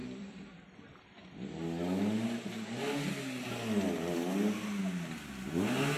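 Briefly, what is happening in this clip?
Maruti Gypsy 4x4's engine revving hard in the mud, its pitch climbing and falling again and again with the throttle.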